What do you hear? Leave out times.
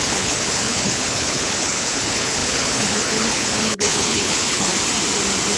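Steady, loud rush of a waterfall cascading over rock ledges into a pool.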